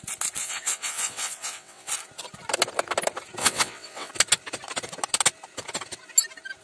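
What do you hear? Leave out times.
Stick (arc) welder crackling as a steel patch plate is welded onto a rusted-through car chassis rail, in long runs with a short break near the three-quarter mark.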